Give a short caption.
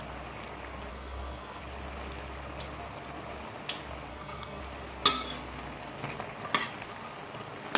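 Mung bean fritters deep-frying in oil in a stainless steel wok, with a steady sizzle.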